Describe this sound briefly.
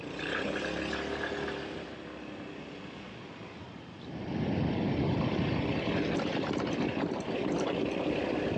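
Motor scooter engine running while being ridden, with wind and road noise. The sound changes abruptly in level several times, and the engine's pitch rises and falls with speed.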